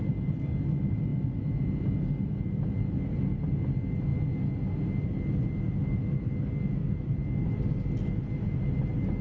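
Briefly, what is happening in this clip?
Boeing 747's four General Electric jet engines spooling up to takeoff thrust, heard inside the cabin.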